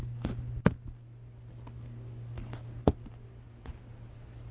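A steady low hum with a few sharp metallic clicks, the loudest about a second in and another about three seconds in: coins tapped together, the coin-tap squirrel call that imitates a squirrel cracking a nut.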